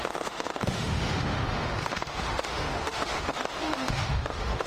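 Fireworks display: a dense, continuous crackling and popping of bursting fireworks, with deeper booms about a second in and again near the end.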